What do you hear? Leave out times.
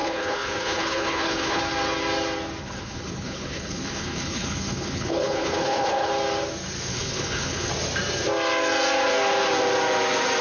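Multi-chime air horn of a Canadian National GE Evolution-series diesel locomotive sounding a grade-crossing signal.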